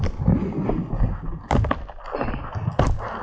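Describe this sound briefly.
A cardboard shipping box being handled and opened close to the microphone: irregular rustling and scraping with several sharp knocks.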